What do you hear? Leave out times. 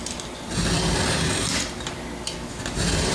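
Utility knife drawn along a metal straightedge, cutting into the paper face and gypsum of a sheetrock piece.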